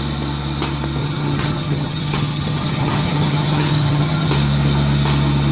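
KPT portable bucket milking machine running: the vacuum pump motor hums steadily while the pulsator clicks sharply about once every three-quarters of a second, pulsing the teat cups as the cow is milked.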